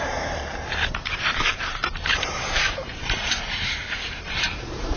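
Scrapes, rustles and clicks from someone shifting about on his back under a pickup truck with a phone in hand, with one sharp click about two seconds in.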